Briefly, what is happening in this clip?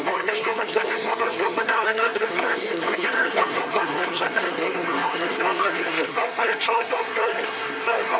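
Several solo racing motorcycles running flat out on a sand beach track, engines revving hard through the turns.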